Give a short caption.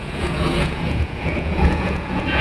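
Low, uneven rumble of a car driving through city traffic, picked up by a camera mounted on the car's roof, with wind and road noise rising and falling.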